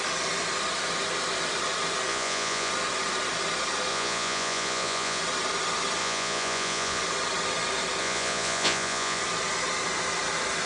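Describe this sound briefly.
Handheld hair dryer blowing steadily on its lowest setting, pushing wet acrylic paint across a pour.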